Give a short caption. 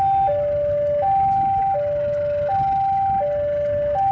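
Railway level-crossing warning alarm sounding a steady two-tone chime.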